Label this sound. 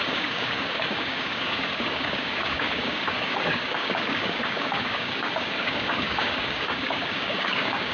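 ping-pong ball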